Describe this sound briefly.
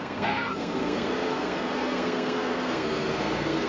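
Wood-Mizer LT40 portable bandsaw mill running, its band blade cutting through a log with a steady mechanical running sound and a faint whine.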